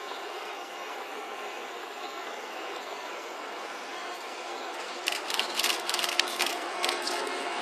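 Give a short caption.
Freight train hauled by two KORAIL 8000-class electric locomotives approaching: a steady distant rumble with scattered sharp clicks.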